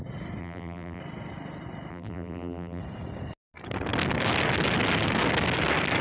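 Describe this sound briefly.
Steady running noise of a moving road vehicle with wind rushing over the microphone.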